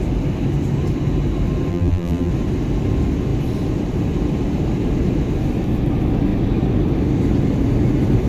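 Steady cabin noise of an airliner in flight, the rush of engines and airflow heard from inside the cabin, growing slightly louder toward the end.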